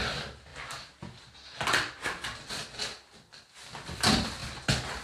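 Plastic clunks and knocks from a shop-vac's hose, wand and floor nozzle being handled and fitted together, with the vacuum still switched off. There is a loud knock at the start, then several scattered knocks.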